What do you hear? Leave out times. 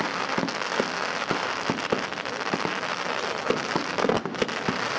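Professional fireworks display: a rapid, unbroken stream of launches and bursts, many sharp reports running together over a hissing crackle.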